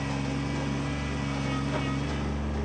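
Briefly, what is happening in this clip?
Kubota B2601 compact tractor's three-cylinder diesel engine running steadily while the front stump bucket digs at the roots around a stump, its tone dipping and rising at times under load.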